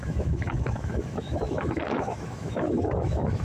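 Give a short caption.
Steady rumble of a van's engine and tyres at highway speed, heard from inside the cabin.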